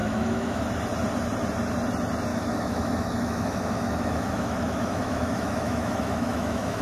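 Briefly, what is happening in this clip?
Diesel engines of a New Holland 8060 combine harvester and a Sumitomo excavator running steadily.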